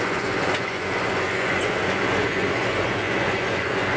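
Diesel engine of an excavator running steadily at a constant speed, with a few light knocks from work on the steel weighbridge frame.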